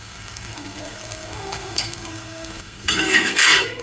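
A wheat parotta frying in oil on a hot dosa tawa, sizzling steadily. About three seconds in, a louder burst of scraping and sizzling comes as a spatula lifts and turns the parotta.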